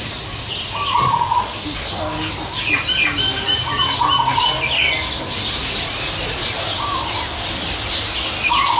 Birds chirping in The North
Birds chirping in the afternoon on the Northside of Moris.
Africa, Birds, Field-recording, Nature